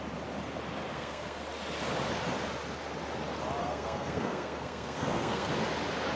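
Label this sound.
ocean waves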